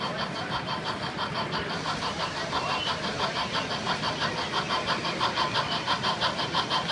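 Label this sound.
model locomotive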